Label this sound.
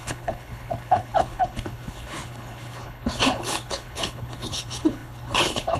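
laughter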